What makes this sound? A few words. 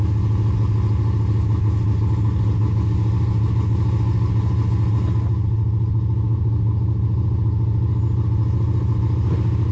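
car engine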